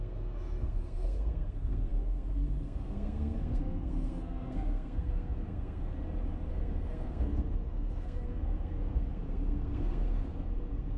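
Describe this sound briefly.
Caterpillar 120K motor grader's diesel engine running steadily, heard from inside the cab.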